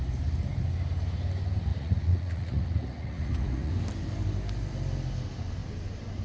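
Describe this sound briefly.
Outdoor street ambience.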